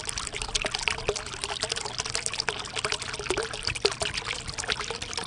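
Small tabletop cement waterfall fountain running: thin streams of water trickling from its spouts and channel into the water-filled basin, a dense, steady patter of small splashes.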